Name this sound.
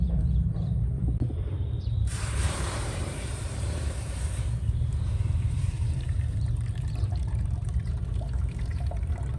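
pouring liquid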